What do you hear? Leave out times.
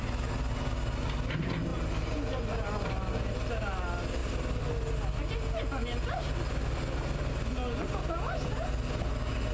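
Hydraulic excavator's diesel engine running at a steady low rumble, with indistinct voices over it.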